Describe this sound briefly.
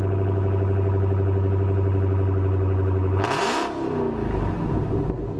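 Dodge Challenger SRT Hellcat's supercharged 6.2-litre V8, fitted with an aftermarket exhaust and intake, starts: it cranks, fires with a loud flare and settles into a steady idle.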